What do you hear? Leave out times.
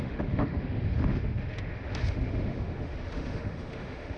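Wind rumbling on the microphone of a mountain bike moving at speed, with the tyres rolling over loose rock and gravel and scattered clicks and rattles from the bike on the rough track.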